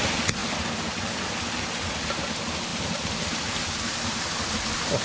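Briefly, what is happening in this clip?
Steady rush of a small waterfall, with a few faint clicks over it.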